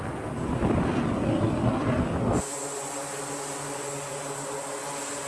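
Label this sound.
turboprop aircraft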